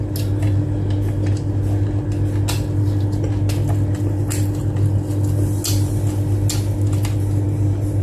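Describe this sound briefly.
Close-up eating with the hands: chewing and short scattered clicks of fingers and food against a plate, over a steady low hum.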